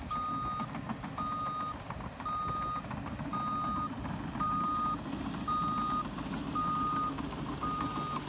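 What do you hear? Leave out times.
Caterpillar crawler bulldozer's diesel engine running under load while its reverse alarm beeps steadily.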